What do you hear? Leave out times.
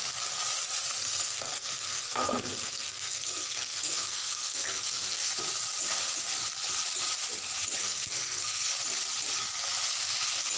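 Chopped tomatoes sizzling in hot oil in a metal kadai.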